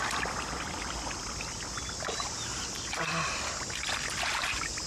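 Hands splashing and sloshing through shallow muddy water while grabbing a catfish. The splashes come about three seconds in and again around four seconds.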